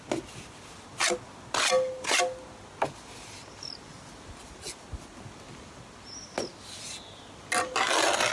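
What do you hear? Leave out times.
Steel trowel and pointing tool scraping wet mortar off the trowel and into brick joints, in short rasping strokes with sharp taps and clicks between them.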